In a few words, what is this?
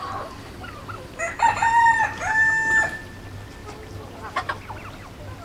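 chicken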